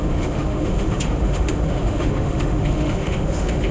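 Close-miked chewing with the mouth closed: soft, irregular clicks and wet mouth sounds, a few a second, over a steady low hum.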